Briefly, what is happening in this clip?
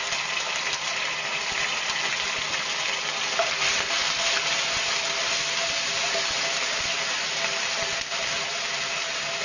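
Chopped green chillies, curry leaves and ginger-garlic paste sizzling in sesame oil in a nonstick wok while being stirred with a wooden spatula.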